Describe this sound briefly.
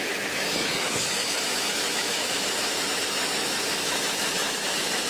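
Abrasive blast nozzle spraying garnet grit on compressed air against soft old brick, a loud, steady hiss as it strips the old plaster. It is set gently, to about 5 bar with a little media, so as not to damage the bricks.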